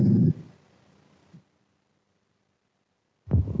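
A voice trailing off about half a second in, then about three seconds of dead silence, and another voice starting near the end.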